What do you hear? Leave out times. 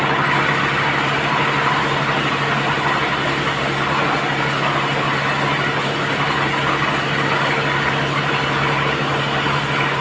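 Tractor-mounted borewell drilling rig running steadily, its engine holding a constant hum, with water gushing and splashing out of the bore around the drill head.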